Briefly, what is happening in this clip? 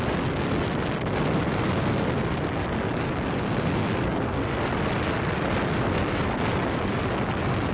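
Strong wind blowing across the microphone: a loud, steady rumbling noise that covers everything else.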